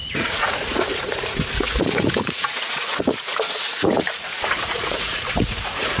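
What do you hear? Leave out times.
Gloved hands squelching and sloshing raw chicken drumsticks through a thick yogurt marinade in a large metal pot, with many irregular wet squishes and slaps.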